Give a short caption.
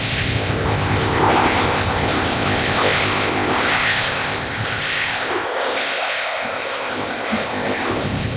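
High-pressure water spray hissing and splashing against a van's body panels during a rinse, with a steady low hum underneath.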